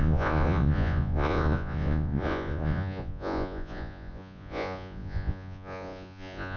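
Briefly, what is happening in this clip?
A runner breathing hard with his footfalls on the road while running fast uphill on the last rep of a hill session.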